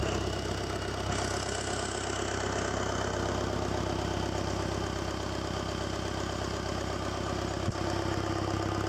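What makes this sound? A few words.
diesel engine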